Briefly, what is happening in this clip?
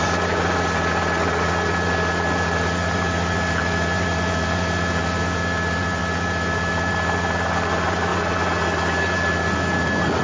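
Steady low drone of a news helicopter's rotor and engine, heard inside the cabin through the reporter's open microphone, with faint steady high whines above it.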